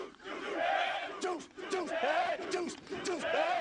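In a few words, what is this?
men shouting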